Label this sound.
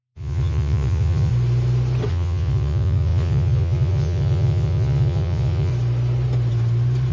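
utility vehicle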